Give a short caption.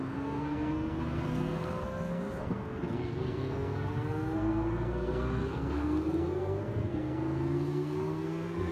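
Ferrari sports cars accelerating hard away one after another, each engine note climbing in pitch through the gears and dropping back at every upshift, several cars overlapping.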